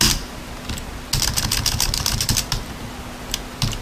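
Typing on a computer keyboard: one sharp keystroke at the start, a quick run of keystrokes about a second in, and a few scattered keystrokes near the end.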